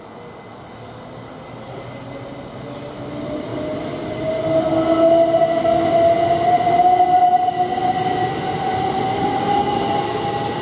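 Southern Class 377 Electrostar electric multiple unit passing close by: a steadily rising electric whine from its traction motors over the rumble of its wheels on the rails, loudest about halfway through.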